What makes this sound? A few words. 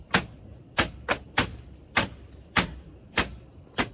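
caravan awning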